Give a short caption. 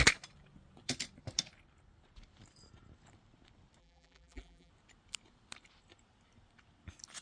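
Handling noise from the camera being picked up and moved closer.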